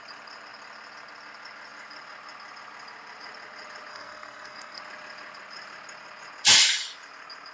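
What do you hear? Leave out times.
The truck's Caterpillar 3116 diesel engine idling steadily.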